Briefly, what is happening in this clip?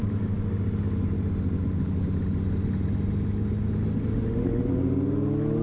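Motorcycle engine revving up and down as the bike rides.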